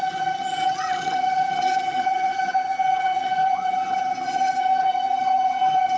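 Railway level-crossing warning bell sounding continuously as one steady ringing tone, pulsing a couple of times a second: a train is approaching. Waiting motorbike traffic rumbles underneath, with a few short rising-and-falling tones.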